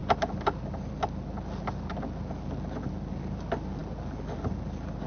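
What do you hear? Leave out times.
Light, irregular clicks from the cab air filter cover's screws being done up by hand.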